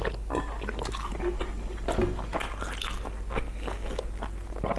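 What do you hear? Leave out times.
Close-miked eating sounds of a person biting and chewing a chocolate-filled bread bun: a run of irregular wet clicks and bites over a steady low hum.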